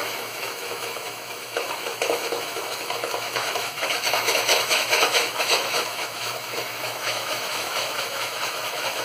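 Boar-bristle shaving brush (a Semogue Owner's Club boar) face-lathering shaving soap: bristles scrubbing back and forth through thick lather on the skin, a steady wet scratching that grows louder toward the middle.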